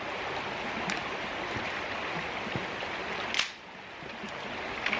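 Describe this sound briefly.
Creek water flowing steadily over stones.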